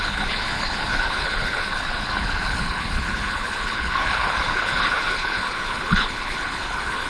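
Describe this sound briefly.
Seawater sloshing and lapping around a waterproof action camera held at the surface.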